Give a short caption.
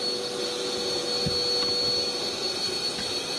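Electric drill running for the hole of a boat rod holder. It runs steadily at one pitch, shifting in pitch a couple of times.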